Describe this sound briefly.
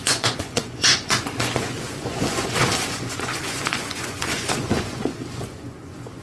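Close-miked rustling and crinkling of hands moving through hair and over a plastic salon cape.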